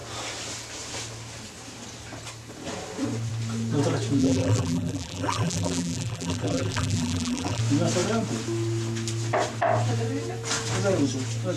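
People speaking in a small room over a steady low hum, with one sharp knock about nine and a half seconds in.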